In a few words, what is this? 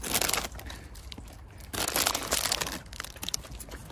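dog treats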